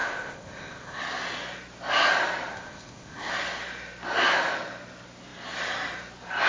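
A person breathing deeply and audibly, in and out. There is about one breath sound a second, and every other one is louder.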